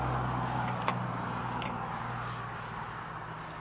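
Low steady hum of a motor vehicle's engine running, slowly fading, with a couple of faint light clicks.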